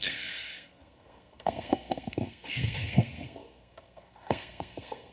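Breaths hissing into a close lectern microphone, twice, with scattered small knocks and clicks of handling between them.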